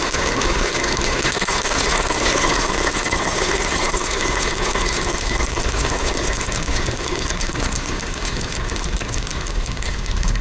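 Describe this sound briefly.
Shimano Nexus 7 (SG-7C18) internal gear hub freewheeling as the rear wheel coasts down: a steady whir with the fast ticking of a ratchet, growing fainter as the wheel slows.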